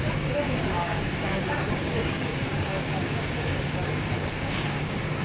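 FY800J heated-blade fabric slitter rewinder running steadily as it winds slit ribbon onto rolls: a low hum under a high hiss with a thin, steady high whine.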